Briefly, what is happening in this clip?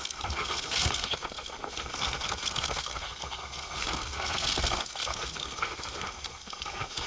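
Mountain bike rattling and clattering as it rides fast down a rough dirt and rock trail: tyres crunching on the ground, chain and frame knocking over bumps, with a continuous low rumble underneath. It gets louder and busier in the rougher stretches.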